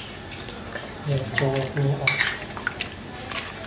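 Metal ladle stirring sliced bamboo shoots in a stainless steel pot, scraping and clinking against the pot, with several sharp clinks in the second half.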